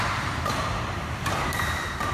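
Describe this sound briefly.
Badminton rackets striking a shuttlecock back and forth in a doubles rally.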